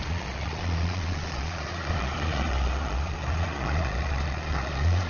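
Wind buffeting the microphone, an uneven low rumble over a steady outdoor hiss.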